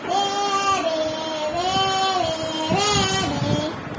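A child's voice singing a few long, held notes.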